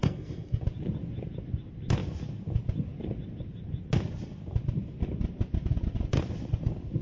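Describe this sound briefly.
Fireworks bursting.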